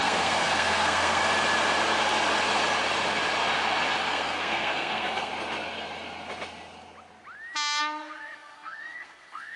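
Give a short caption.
A diesel-hauled passenger train approaches and passes.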